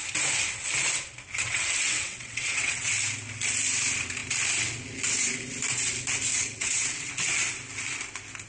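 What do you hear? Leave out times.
Grinding machine crushing palm sugar.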